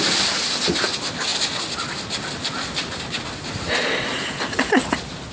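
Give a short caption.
Dog vocalising excitedly.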